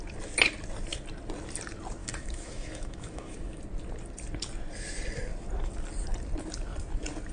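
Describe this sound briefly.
Close-up eating sounds of people eating with their hands: chewing and wet mouth clicks, with many small clicks throughout.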